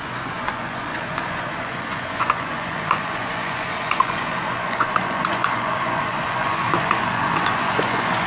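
Small plastic clicks and taps as a LiPo's balance-lead plug is fitted into the side balance port of an iMAX B6 charger, coming irregularly in little clusters, the sharpest about two and a half seconds in. A steady faint hiss lies underneath.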